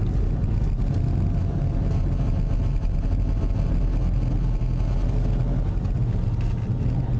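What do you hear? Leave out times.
A car's engine running under way with road and tyre rumble, heard from inside the moving car; the engine note shifts now and then as it drives the bends.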